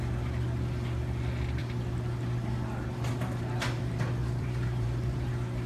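Steady low hum of a reef aquarium's pumps and equipment, with a couple of brief faint clicks about three and a half seconds in.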